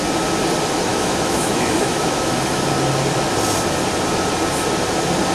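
Sound Transit Link light rail car running, heard from inside the passenger car: a steady noise of the ride with a constant thin whine.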